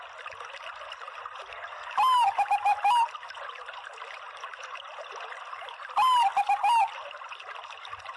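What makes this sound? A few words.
zebra dove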